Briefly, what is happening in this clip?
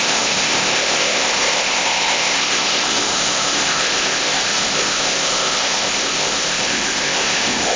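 Homemade belt sharpener, a 2-inch by 132-inch abrasive belt driven by a 2 HP motor at about 3,600 feet per minute, running and grinding the rust off a steel iceboat runner pushed along its flat tool-steel platen. The grinding hiss is steady and unbroken throughout.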